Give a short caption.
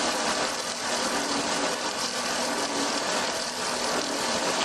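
Log-rounding wood lathe running, its cutter head shaving a turning log into a round: a steady, rough whirring with a low hum from the motors underneath.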